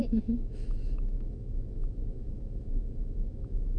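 Cabin rumble of a Land Rover Discovery 3 driving on beach sand: a steady low drone of engine and tyres. A voice trails off in the first half-second.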